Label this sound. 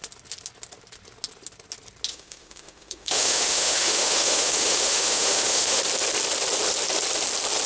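rain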